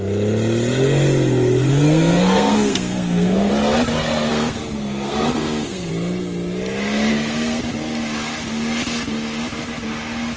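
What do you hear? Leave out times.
BMW M57 twin-turbo inline-six diesel in a Nissan Patrol, held at high revs under heavy load on a steep climb.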